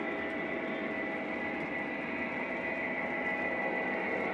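Lionel model trains running on the layout: a steady whir of small electric motors and wheels on track, with a constant whine, growing slightly louder.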